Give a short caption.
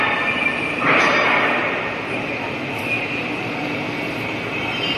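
A six-colour flexographic printing press with its die-cutting unit and conveyor running steadily: a continuous mechanical machine noise with a steady higher-pitched band, and louder surges a few times.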